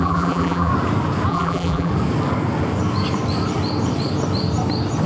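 Outdoor ambience with wild birds calling: a thin warbling call over the first second or so, then a run of short, high, evenly repeated chirps, about three a second, in the second half.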